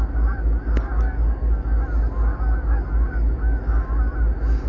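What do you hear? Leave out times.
A flock of Canada geese honking, many calls overlapping without a break, over a steady low rumble.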